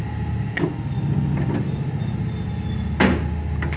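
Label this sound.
espresso machine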